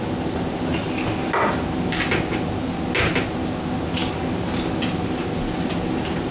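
Forks clinking and tapping on ceramic plates during a meal, with two sharper clinks about one and a half seconds in and about three seconds in, over a steady low room hum.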